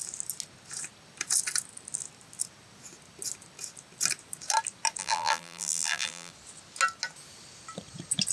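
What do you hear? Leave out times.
Metal clicks and clinks as an aluminium canteen's cap is unscrewed.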